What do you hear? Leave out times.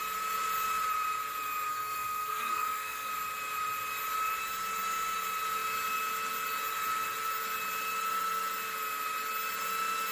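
Skil electric belt sander running against a wooden stool seat: a steady motor whine with sanding noise.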